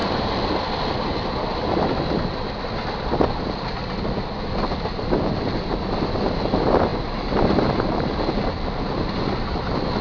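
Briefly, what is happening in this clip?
A freight train of covered hopper cars rolling past. The wheels rumble steadily on the rails.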